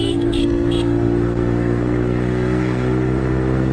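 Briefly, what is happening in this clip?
Yamaha MT-15's single-cylinder engine running steadily at speed under wind rush.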